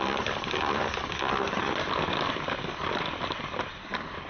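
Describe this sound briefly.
Plastic salad spinner.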